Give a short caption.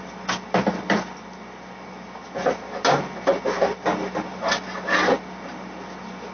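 Light knocks and clatter of small objects being handled and set down, in two short flurries.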